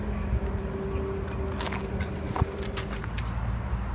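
Class 322 electric multiple unit pulling out of a station: a steady low rumble with a constant electrical hum, and a few sharp clicks from the wheels and rails about two seconds in.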